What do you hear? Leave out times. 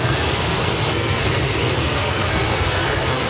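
Turboprop engines of an ATR regional airliner running on the ground at low power, a steady, unbroken propeller and turbine noise.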